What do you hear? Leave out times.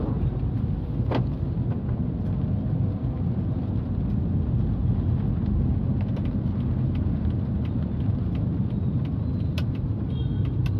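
Car interior noise while driving on a wet road in rain: a steady engine and tyre hum with many light, sharp ticks of raindrops hitting the car.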